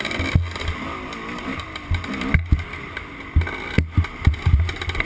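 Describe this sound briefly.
Dirt bike engine revving up and down as it rides a bumpy trail, with frequent sharp knocks and clatter from the bike over bumps.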